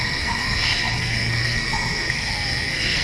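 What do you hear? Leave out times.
Steady chorus of crickets and other night insects.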